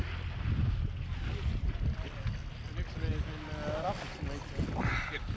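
Steady low wind rumble on the microphone aboard a small motorboat trolling over choppy water, with faint voices in the background.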